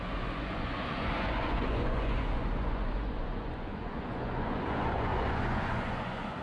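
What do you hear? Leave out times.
Cars passing one after another.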